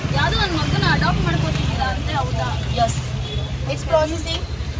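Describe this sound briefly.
People talking over a steady low rumble.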